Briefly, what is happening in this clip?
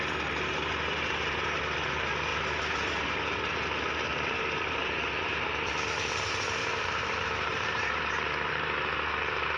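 A boat engine running steadily: a constant, even drone with a low hum underneath and a dense rush of noise above it.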